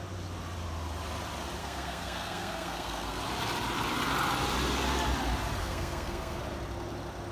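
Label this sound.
truck engine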